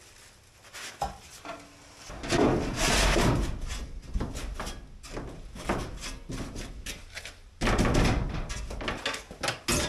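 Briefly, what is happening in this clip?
Knocks, thunks and metal rattles from handling sheet metal: a bent steel shelf being worked on a hand sheet-metal brake and fitted against the wall.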